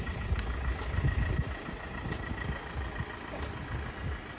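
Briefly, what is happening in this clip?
Ford Transit Custom van's diesel engine running low and steady as the van pulls away slowly.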